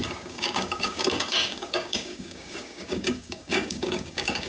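Metal parts of a saw blade sharpening machine scraping, rubbing and clicking irregularly as its slide carriage is worked and seated onto the mount.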